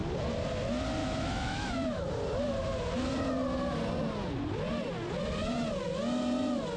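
The brushless motors and propellers of a GEPRC Mark 5 FPV quadcopter whining, rising and falling in pitch as the throttle changes, heard loud from the drone's own on-board camera.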